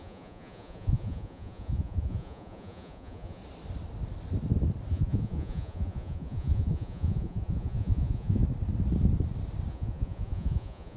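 Wind gusting across the microphone, a low rumbling buffet that comes and goes and grows stronger from about three seconds in.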